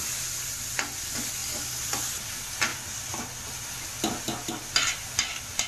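Chopped onions, curry leaves and green chillies sizzling in hot oil in a kadai as they are sautéed towards brown, with a metal spoon scraping and clicking against the pan as it stirs them. The spoon strokes come thicker in the second half.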